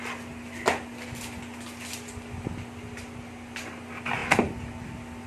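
Molded paper-pulp packaging being handled and cut open with scissors: a sharp knock about a second in, light taps and scrapes, then a louder cluster of snips and knocks near the end as the tape holding it shut is cut.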